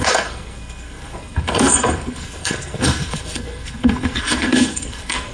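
Husky puppy clambering into an open refrigerator: a string of sharp knocks and thumps against the fridge shelves and door, about half a dozen spread over several seconds.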